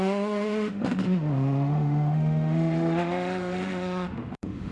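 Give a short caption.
Subaru Impreza rally car's turbocharged flat-four engine pulling away hard on gravel.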